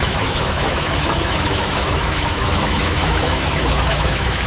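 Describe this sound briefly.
Water from a tiered bowl cascade fountain trickling and splashing steadily as it spills from bowl to bowl into its basin.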